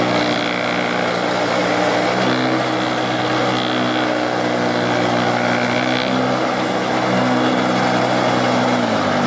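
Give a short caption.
Engine of a small tracked Holmac tree-digging machine running under working load.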